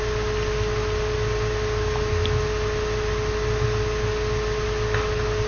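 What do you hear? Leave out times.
Steady background hum with a constant mid-pitched tone over it, unchanging throughout.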